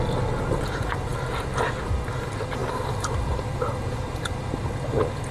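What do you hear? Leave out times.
Chewing and small wet mouth clicks of someone eating sauce-coated fried chicken, over a steady low hum.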